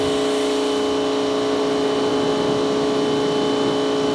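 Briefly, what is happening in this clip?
Pressure washer running with a steady hum while its jet of water hisses against the car's paintwork.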